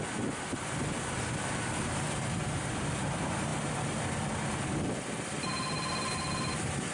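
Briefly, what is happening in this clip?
1972 Oldsmobile Cutlass Supreme's 350 Rocket V8 idling steadily.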